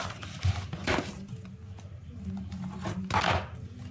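Hardcover picture book being handled and shut: a soft knock about a second in, then a louder thump as the cover closes a little past three seconds.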